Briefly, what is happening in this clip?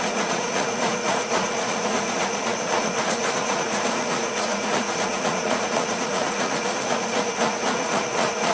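Ridgid K-50 sectional drain machine running steadily: a steady motor hum with a fast rattle from the spinning cable as it snakes a blocked drain.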